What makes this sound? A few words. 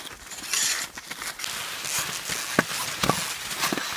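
skis on snow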